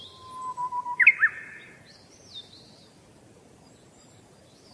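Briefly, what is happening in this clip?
A small bird chirping.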